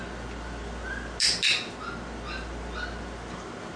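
A dog-training clicker snapping twice in quick succession (press and release), sharp and loud, marking a young Border Collie puppy's correct behaviour. Faint short high squeaks come and go around it.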